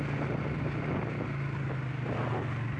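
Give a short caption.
Quad bike engine running steadily while riding, a constant low hum that holds its pitch.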